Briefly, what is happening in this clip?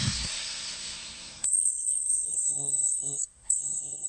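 A hazel grouse decoy whistle blown to imitate the grouse's call.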